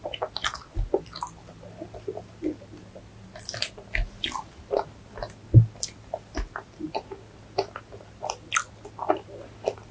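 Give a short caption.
Close-miked eating of an ice cream cake topped with chocolate balls: irregular chewing and crunching with small wet smacks and crackles, over a faint steady low hum.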